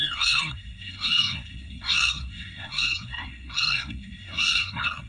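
Newborn kitten mewing: short, high-pitched cries that rise and fall in pitch, repeated about once a second, some in quick pairs.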